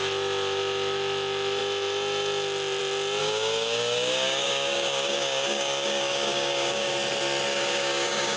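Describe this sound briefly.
Chevrolet Pro Stock 4x4 pulling truck's engine running at high revs under full load while pulling the sled.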